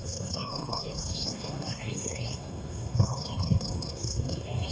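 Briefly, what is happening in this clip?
Forest insects calling: a steady high-pitched drone with rhythmic, rapidly pulsed chirping that comes in repeated bouts. Short, downward-sliding bird calls sound here and there over it.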